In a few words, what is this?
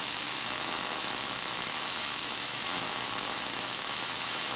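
welder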